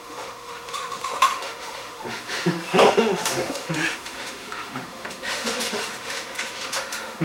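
Kitchen clatter of dishes and cutlery: scattered clinks and knocks, busiest about two and a half seconds in and again near the end, with a person's voice breaking in briefly about two and a half seconds in.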